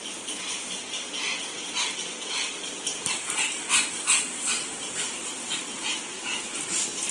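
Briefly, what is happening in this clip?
A pug puppy running around on a hard tiled floor.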